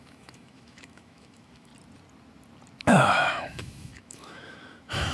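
A man's wordless vocal sounds: about three seconds in, a short groan that falls in pitch, then two breathy exhales, the second one louder near the end.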